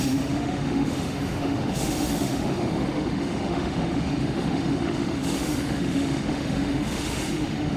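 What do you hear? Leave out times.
Double-deck suburban electric train rolling slowly past with a steady rumble, its wheels squealing high-pitched in about six short bouts.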